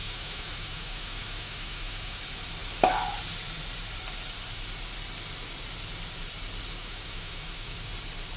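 A wooden spoon knocks once against a frying pan about two and a half seconds in, with a short ring, while scooping sautéed mushrooms. Under it runs a steady high hiss.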